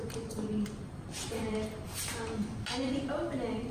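A woman talking: only speech, with no other sound standing out.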